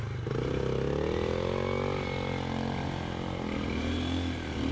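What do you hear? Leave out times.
Motorcycle engine running under way.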